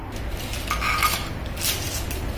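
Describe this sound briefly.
Kitchen clatter: a metal baking tray clanking as it is drawn out of an oven.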